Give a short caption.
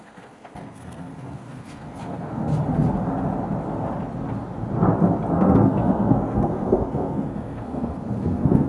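Long rolling thunder from a thunderstorm, over steady rain.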